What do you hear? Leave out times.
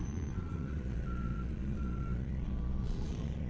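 Automated side-loader garbage truck at work: the diesel engine runs under whining glides from the hydraulic arm and repeated bangs as carts are lifted, dumped and set down.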